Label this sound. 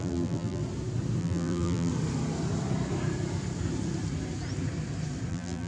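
ambient noise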